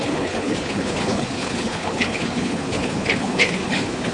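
Steady background noise with a few short, faint ticks in its second half.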